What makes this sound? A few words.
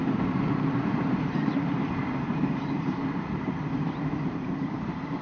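diesel train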